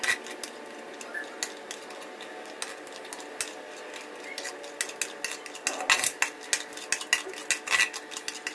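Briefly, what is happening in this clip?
Metal utensils clinking and scraping against a perforated steel ladle (jhara) as thick, hot cornflour batter is pressed through it into ice water to form falooda strands.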